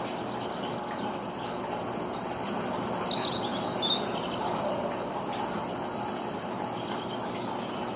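Small birds chirping through a tablet's speaker, with a burst of quick high chirps about halfway through, over a steady hiss.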